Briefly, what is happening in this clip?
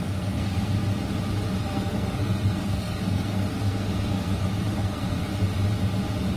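Steady, unchanging hum of a kitchen appliance motor running beside a cooking pan, with a low drone and a few steady tones over it.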